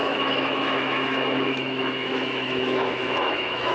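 Aircraft engine running at a steady pitch: a loud, even roar with a steady hum and a thin high tone above it.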